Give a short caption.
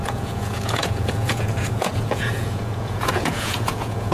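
Sharp plastic clicks and knocks as the gray plastic front cover of a Hunter XCore sprinkler controller is fitted back on and handled with gloved hands, about seven in all, scattered and irregular. A steady low hum runs underneath.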